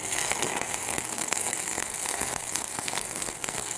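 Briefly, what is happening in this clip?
Stick-welding (shielded metal arc) arc crackling steadily as a flux-coated rod runs a straight bead on steel plate, starting right at the strike and holding even and unbroken throughout.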